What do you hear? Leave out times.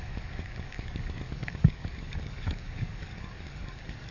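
Underwater sound picked up by a camera in a waterproof housing: a low, muffled rumble of moving water, with about a dozen sharp knocks and clicks scattered through it.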